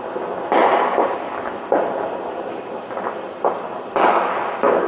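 Scattered bangs of fireworks going off across a neighbourhood. About six loud reports come at irregular intervals, with fainter ones between, and the two biggest trail off for about half a second.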